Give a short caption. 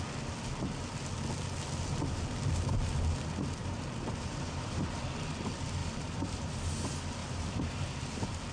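Rain on a car, heard from inside the cabin, over the low, steady rumble of the car driving on a wet road.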